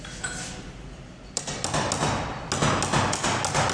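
A small hammer tapping on a metal part of a Fiat tractor hydraulic pump clamped in a bench vise: a run of quick, sharp taps starting about one and a half seconds in, roughly three a second.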